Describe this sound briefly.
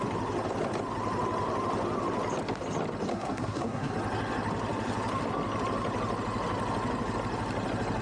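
Polaris Sportsman ATV engine running as the quad is ridden slowly over snow.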